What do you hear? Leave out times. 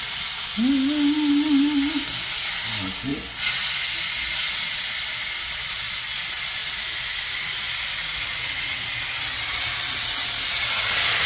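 Steak searing in hot olive oil in a frying pan.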